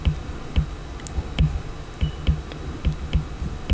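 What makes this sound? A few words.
stylus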